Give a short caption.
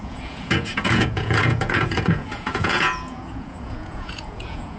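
Metal tomato corer and stainless steel tray giving small clinks and scrapes while a tomato is cored.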